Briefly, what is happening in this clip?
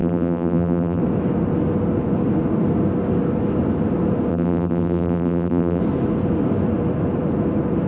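Steady road and tyre noise with engine drone inside a car cabin at motorway speed.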